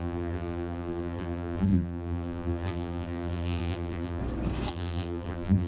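Siberian husky chewing a piece of green apple, with irregular crisp crunches, the loudest about one and a half seconds in.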